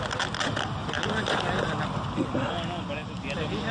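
Hands handling a foam-board RC jet's airframe and pulling its LiPo battery out of the nose: a quick run of clicks, knocks and scrapes in the first second and a half, then quieter handling. Faint voices come in near the end.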